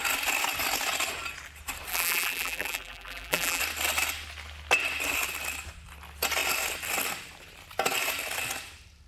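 Damp joint sand being raked back and forth over concrete pavers: a gritty scrape of sand and tool teeth dragged across the paver tops, about seven strokes, one every second and a half.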